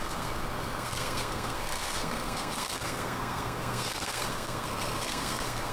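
Plastic wrapping crinkling and rustling in several short bursts as it is peeled off a log of frozen goat cheese by hand.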